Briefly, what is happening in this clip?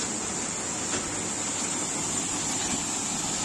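Grain loader running, its scraper feeder and conveyor sending a continuous stream of grain out of the spout into a heaped tractor trailer: a steady, dense hiss of pouring grain over the machine's running.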